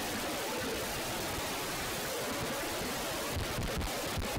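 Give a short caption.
Loud, steady, heavily clipped noise filling the whole range, with no clear voice or other recognisable sound in it: an overdriven, distorted audio track.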